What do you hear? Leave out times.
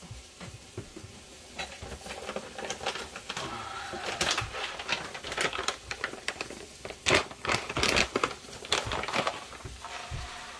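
Arborio rice and mushrooms sizzling in butter in an Instant Pot's stainless steel inner pot on the sauté setting, stirred and scraped with a wooden spoon.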